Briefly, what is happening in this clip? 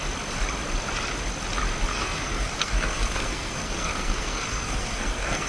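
Dragon boat under way: paddles dipping and water splashing and lapping along the hull in a steady, irregular crackle, over a low rumble.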